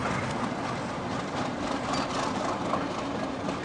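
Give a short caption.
Class 37 diesel locomotive's English Electric V12 engine, hauling coaches, growing steadily louder as it approaches.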